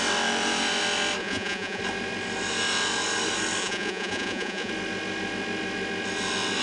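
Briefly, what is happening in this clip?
Axminster wood lathe running with a steady hum while a turning tool cuts the spinning wooden candlestick spindle.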